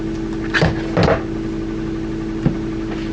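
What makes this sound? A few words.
frying pan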